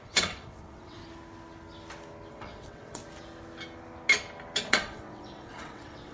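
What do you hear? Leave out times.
Sharp metallic clinks and clanks of a lug wrench against the lug nuts and steel wheel while the nuts are retightened.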